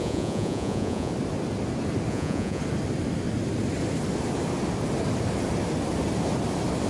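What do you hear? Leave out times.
Ocean surf.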